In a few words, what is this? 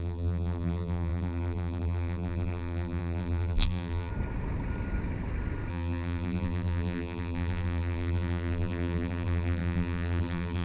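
ambient noise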